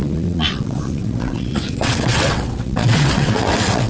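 Plastic storage tote being lifted onto a metal hitch-mounted cargo carrier: a sharp knock about two seconds in as it lands, then scraping and rustling as it is pushed into place on the rack.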